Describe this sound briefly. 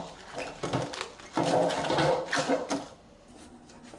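Hands handling clear plastic food-storage containers and fresh leafy vegetables: leaves rustling as they are moved, with light plastic knocks and clicks.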